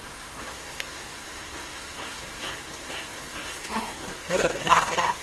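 A vervet monkey gives a call lasting about a second, beginning a little after three and a half seconds in, over a steady faint hiss with a few small clicks.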